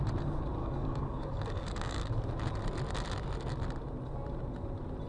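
A car driving along: steady engine and road-noise rumble, with a few faint clicks or rattles.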